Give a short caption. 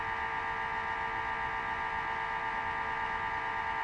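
A steady, unchanging buzzing hum made of several high tones.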